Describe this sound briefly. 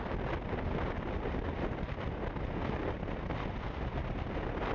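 Steady wind rush over the camera microphone of a Suzuki Bandit motorcycle under way, with the bike's inline-four engine running beneath it at a steady pace.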